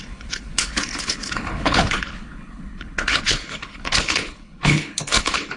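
Hard plastic toy guns clicking and knocking against one another as they are rummaged through in a box and one is lifted out: a string of irregular clicks that grows louder and busier in the second half.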